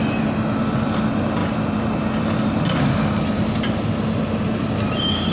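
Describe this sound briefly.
Hi-rail truck's engine idling steadily.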